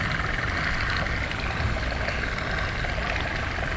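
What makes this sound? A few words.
water pump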